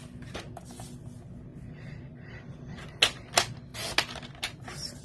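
Cardstock rustling as it is positioned on a paper trimmer, then several sharp clicks about three seconds in as the trimmer's blade carriage is pressed down and slid to cut the card.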